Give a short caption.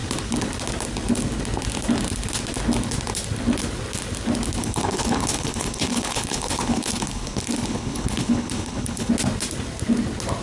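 Wine-bottle cork soaked in isopropyl alcohol, burning as a fire starter and crackling with irregular sharp ticks and pops.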